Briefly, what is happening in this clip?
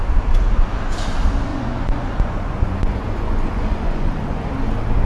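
Outdoor ambience: an uneven low rumble of wind and road traffic.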